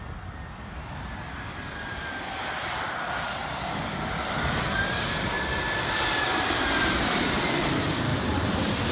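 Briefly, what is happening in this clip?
Qantas Airbus A380's four Rolls-Royce Trent 900 turbofans on landing approach, passing low overhead.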